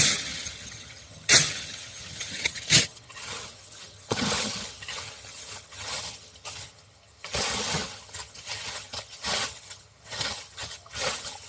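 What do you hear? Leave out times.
Rustling and scraping of plant material, broken by four sharp knocks.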